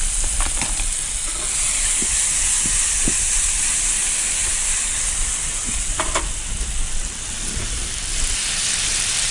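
Diced pancetta and scallop corals sizzling steadily in a hot frying pan on a portable gas stove, with a few light knocks of the pan and utensil.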